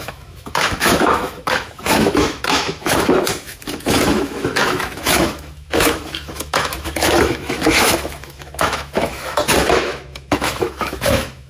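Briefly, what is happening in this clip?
Workpro utility knife blade slicing through material in quick, repeated strokes, with a scraping, tearing sound to each cut.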